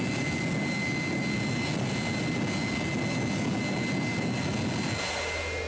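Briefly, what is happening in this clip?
General Electric J79 jet engine of the Hellfire Freightliner jet truck running in place with its afterburner flames lit.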